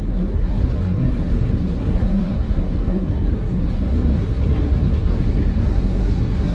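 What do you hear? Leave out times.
Scania N230 bus's five-cylinder diesel engine running under way: a steady low rumble whose pitch drifts and steps down a few times as the bus changes speed and gear.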